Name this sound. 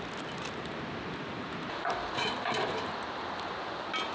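Dutch oven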